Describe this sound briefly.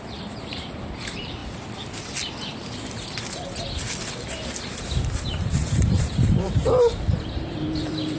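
Two dogs, a Great Dane puppy and a pit bull, scuffling and pawing through grass and dry leaves.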